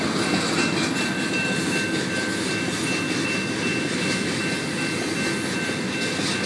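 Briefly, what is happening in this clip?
Iron ore train rolling slowly past, its cars' wheels clicking over the rail joints, with a thin steady high whine throughout.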